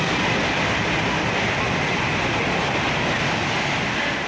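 An electric passenger train passing through the station on the tracks beside the platform. Its wheels and air rush make a loud, steady noise that eases off near the end.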